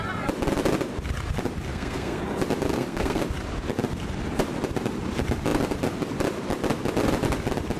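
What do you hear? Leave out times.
Fireworks display.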